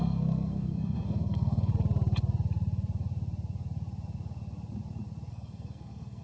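A motor vehicle's engine passing along the road close by, a pulsing low rumble that is loudest about one and a half seconds in and then fades as it moves away.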